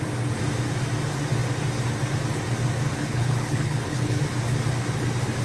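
Steady low mechanical hum with an even hiss over it, unchanging throughout, typical of aquarium filter pumps running.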